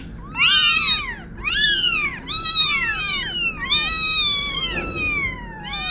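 Young kittens mewing repeatedly: about six high-pitched calls, each rising then falling in pitch. Near the middle, two calls from different kittens overlap, and about four seconds in comes one longer, drawn-out mew.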